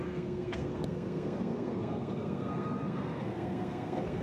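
Wildfire, a Bolliger & Mabillard steel roller coaster, with its train running along the track through the loop as a loud, steady rumble. Wind buffets the microphone, and there are faint voices and a single click under a second in.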